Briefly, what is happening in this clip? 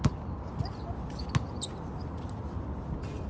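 Basketball bouncing on a court: a handful of sharp, irregular thuds over steady background noise.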